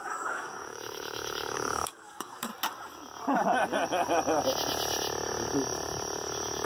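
Sharp clacks of heavy-grade stunt lightsaber blades striking each other, once about two seconds in, then a quick run of three about half a second later. A short voice-like sound follows about three and a half seconds in. Underneath is a steady night chorus of frogs and insects with a fast pulsing trill.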